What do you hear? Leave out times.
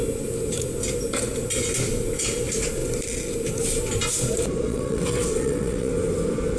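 Rusted metal terminal strips and diodes from a solar-panel junction box clicking, clinking and scraping as they are handled with pliers and set down on a tabletop, over a steady low hum.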